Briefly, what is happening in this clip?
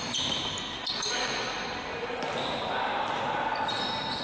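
A basketball bouncing on an indoor court, with sharp knocks and people's voices in a large gym.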